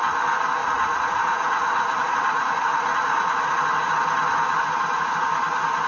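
Sound decoder in a model Royal Scot steam locomotive playing a steady hiss of steam through its small on-board speaker while the engine stands still.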